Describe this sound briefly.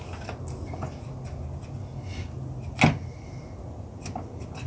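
A handful of faint clicks and knocks from hand tools working at a car windshield during removal.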